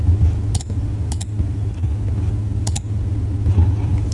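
Computer mouse clicks, a handful of sharp single clicks and a double click about three seconds in, over a steady low hum.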